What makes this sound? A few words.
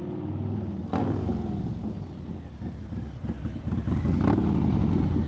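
motorcycle engine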